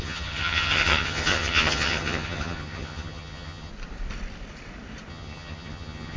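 Water rushing and splashing along the hull of a Lightning-class sailboat under sail, with wind buffeting the microphone. The splashing is strongest in the first two seconds or so, then eases to a softer wash.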